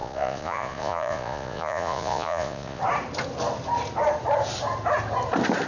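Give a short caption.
Dogs barking in quick, repeated runs, broken by several loud, noisy clattering bursts.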